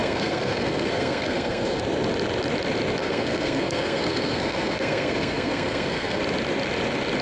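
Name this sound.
motorcycle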